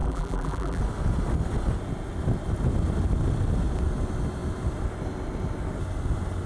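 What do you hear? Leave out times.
Wind rush on the microphone and road noise from a motorcycle cruising at highway speed, with a dense low rumble.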